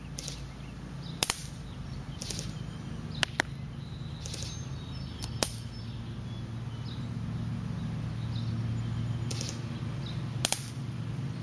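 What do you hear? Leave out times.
Airsoft BBs fired from an A&K SR25 striking the plate carrier and the wooden board behind it: about fifteen sharp taps and cracks at irregular spacing.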